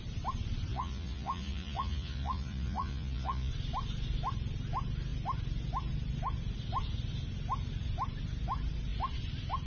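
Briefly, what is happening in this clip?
White-breasted waterhen call played as a lure recording.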